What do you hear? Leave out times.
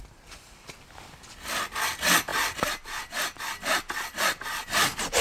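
Hand saw with a long curved blade cutting through a dead log in quick back-and-forth strokes.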